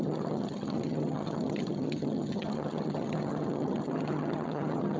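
Wind buffeting the microphone while riding a bicycle along a path: a steady low rumble of rushing air, with a few faint ticks about two seconds in.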